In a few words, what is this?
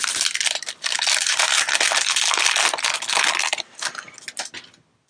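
foil wrapper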